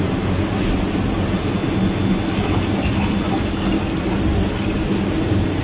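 Caustic cleaning solution pouring from the permeate and reject return hoses into a clean-in-place tank, churning and foaming, over the steady hum of the circulation pump. The flow is constant, with no breaks.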